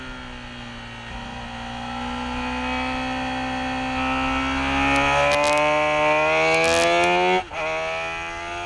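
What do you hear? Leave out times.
Motorcycle engine heard from an onboard camera on a race track, over steady wind rush. It accelerates hard with the revs climbing several times, and each time the level drops suddenly as the throttle closes. Between the pulls the revs slide down as the bike slows for a corner.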